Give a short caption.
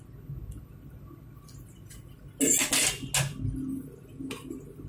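A spoon knocking and clinking against a cooking pot while stirring noodle soup: a few faint taps.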